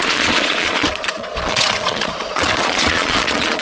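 Kit packaging and parts being handled and packed away by hand: a dense, irregular run of small crackles and clicks, louder around two and a half to three seconds in.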